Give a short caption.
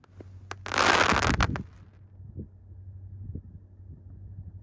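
Five-inch canister aerial fireworks shells firing in sequence.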